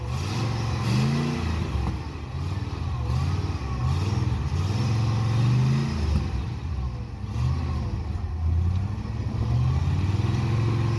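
Small-block V8 in a Willys M38A1 Jeep revving up and falling back again and again, working under load as the Jeep crawls up a steep rock ledge.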